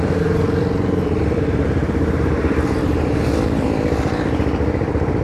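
Sport motorcycle engine running steadily at low revs as the bike rolls slowly and pulls up.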